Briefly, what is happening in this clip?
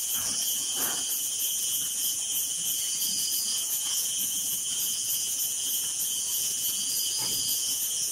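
Night insects trilling steadily in several high-pitched layers, one of them pulsing rapidly.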